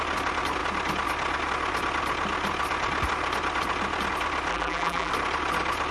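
Tractor engine running steadily at a constant speed, with an even hum and rumble.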